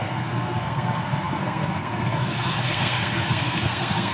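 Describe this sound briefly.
Marinated chicken breasts sizzling in a hot cast-iron grill pan over a gas burner, over a steady low rumble.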